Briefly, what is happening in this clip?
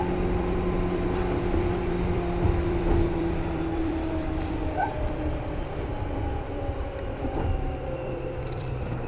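Seibu 2000 series electric train running, heard from inside the car: a steady rumble of wheels on rail under a whine from the motors and gears. The whine holds its pitch.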